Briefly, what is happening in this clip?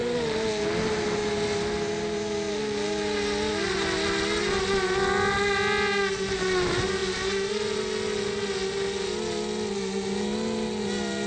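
FPV racing quadcopter's brushless motors and propellers whining, several tones rising and falling together with the throttle, heard from the camera on board.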